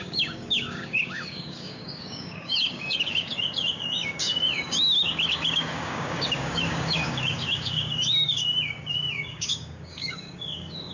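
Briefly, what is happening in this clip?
Oriental magpie-robin singing: a run of rapid, chattering whistled phrases with short pauses between them, over a steady low background rumble.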